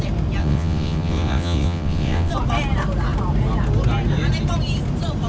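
Steady low rumble of a moving vehicle's engine and road noise heard inside the cabin, with a person talking over it.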